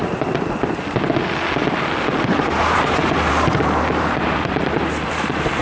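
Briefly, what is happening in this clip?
Aerial firework shells bursting in quick, irregular succession.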